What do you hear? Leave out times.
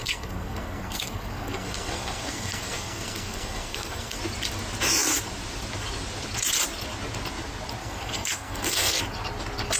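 Close-up eating sounds of rice noodles in soup: wet chewing and lip smacks throughout.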